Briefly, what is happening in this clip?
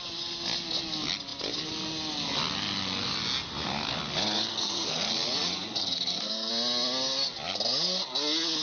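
Kawasaki KX125's 125 cc two-stroke single-cylinder engine revving hard while racing, its pitch climbing and dropping over and over as the rider accelerates, shifts and chops the throttle, with a few brief drops in loudness. A steady rush of wind runs over it.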